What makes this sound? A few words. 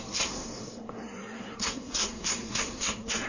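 hair brush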